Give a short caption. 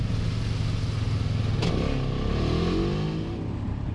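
Side-by-side UTV engine running under way on a rough dirt trail, heard from on board. The engine drones steadily and revs up and down with the throttle several times.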